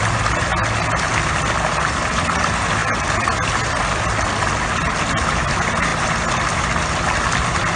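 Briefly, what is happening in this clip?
Water jet from a squirrel-statue pond fountain pouring steadily onto the pond surface: a continuous splashing rush with a faint low hum beneath.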